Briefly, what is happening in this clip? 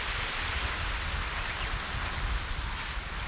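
Wind buffeting the microphone with a steady low rumble, over small waves washing onto a sandy beach, their hiss swelling and fading.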